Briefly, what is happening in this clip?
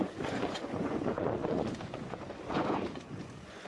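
Mountain bike rolling fast down rocky, gravelly singletrack: tyres crunching over loose stones and the bike rattling over rocks in many short knocks, with strong wind buffeting the microphone.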